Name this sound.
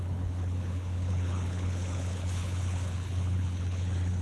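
boat engine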